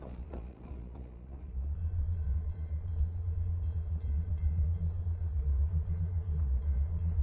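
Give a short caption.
A train passing.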